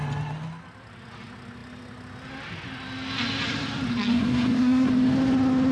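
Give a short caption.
Hyundai i20 WRC rally car's turbocharged four-cylinder engine held at high revs on a gravel stage.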